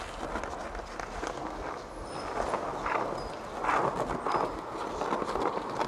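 Skateboard wheels rolling on smooth stone pavement in a steady rumble, with scattered clicks and knocks from the board and a few rougher louder stretches.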